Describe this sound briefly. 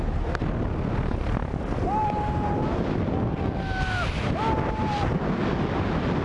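Freefall wind rushing hard over the camera microphone during a tandem skydive, a steady loud roar of air.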